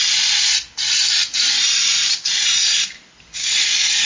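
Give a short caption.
Aerosol brake cleaner sprayed onto a scooter's drum-brake backing plate in about five faint hissing bursts, with a few light handling clicks before the spraying starts.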